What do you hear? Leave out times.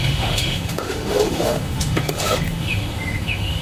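Metal ladle stirring, scraping and clinking against an aluminium pot of chicken curry, with a light sizzle, over a steady low rumble.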